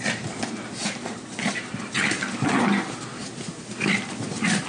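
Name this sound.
dog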